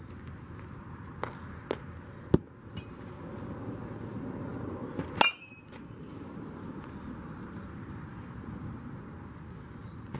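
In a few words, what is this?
baseball bat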